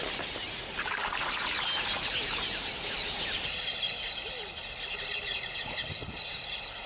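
A large flock of red-billed quelea chirping and chattering densely, with the rush of many wings. From about halfway a steady high-pitched drone joins in.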